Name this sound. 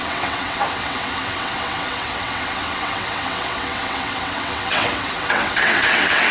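mallet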